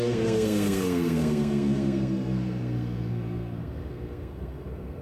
West Kingsdown, UK - World Super Bikes 2000 ... superbikes ...
World Super Bikes warm up ... Brands Hatch ... Dingle Dell ... one point stereo mic to mini-disk ...
Longfield, UK, 15 October 2000